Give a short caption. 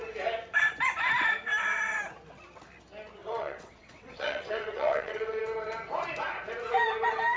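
Roosters crowing, several long crows overlapping each other, along with chicken clucking.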